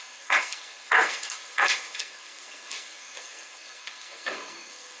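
A few sharp knocks and clacks, the loudest about half a second in: a light metal-framed door being pushed open and knocking as it swings.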